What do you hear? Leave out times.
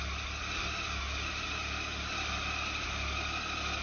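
Triumph Tiger 800XC's 800 cc inline three-cylinder engine idling just after starting.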